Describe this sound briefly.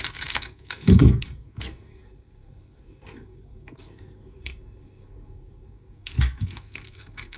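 A 3x3 speed cube being turned fast: rapid runs of crisp plastic clicks and rattles as its layers snap round.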